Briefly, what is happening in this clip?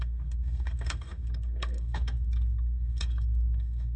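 Light metallic clicks and clinks from hands handling the aluminium tubes and screw-in fittings of a Fast-Fold projection screen frame, sharp ticks scattered irregularly, over a steady low hum.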